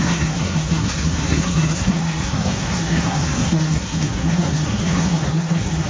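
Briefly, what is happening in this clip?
Water jetting at full pressure from an open copper tub-spout pipe and splashing into a bathtub, a steady rush with a constant low hum beneath it, as the line through a newly installed shower valve is flushed out.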